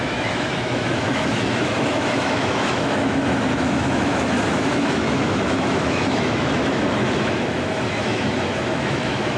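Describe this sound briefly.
Double-stack intermodal container train passing close by: a loud, steady rumble and clatter of the well cars' wheels rolling on the rails.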